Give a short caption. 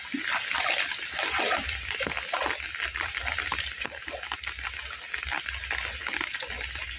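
Heavy rain falling, with a dense patter of drops and water splashing and sloshing.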